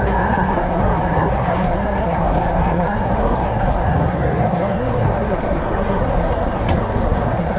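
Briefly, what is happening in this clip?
Interior of an MRT-3 metro train car in motion: steady rumble and rail noise, with a thin whine that slowly falls in pitch as the train slows, and a few faint clicks.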